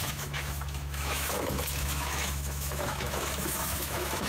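Cardboard air fryer box being handled and its flaps pulled open: rustling and scraping of cardboard with a few light knocks, loudest about one and a half seconds in.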